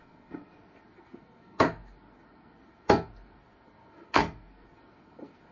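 Three darts hitting a dartboard one after another, about a second and a half apart, each a sharp impact, with a few faint knocks in between.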